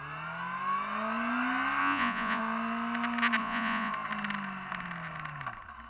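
Honda CBR600RR's inline-four engine heard from the rider's seat. The revs climb under acceleration, dip sharply about two seconds in, hold steady, then fall slowly as the bike slows. A spell of crackling clicks runs through the middle.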